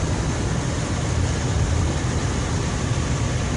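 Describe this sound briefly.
Steady rumble of road and engine noise heard from inside a moving car's cabin, even throughout with no distinct events.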